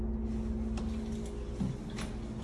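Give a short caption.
A steady low hum with a few soft knocks and clicks.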